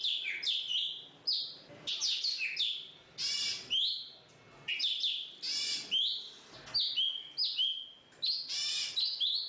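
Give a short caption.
Golden-fronted leafbird singing to call its flock: a fast, varied stream of high chirps and whistles in short phrases, one after another with brief pauses between them.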